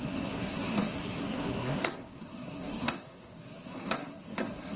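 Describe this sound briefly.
Loader engine running while the hydraulic KWFS washer bucket works sugar beet, with repeated knocks and clatter as the beet tumbles in the bucket.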